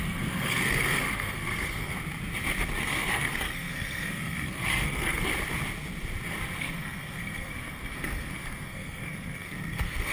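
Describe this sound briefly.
Wind rushing over the microphone of a camera worn while sliding downhill on snow, with the hiss and scrape of edges on packed snow swelling again and again as the turns come.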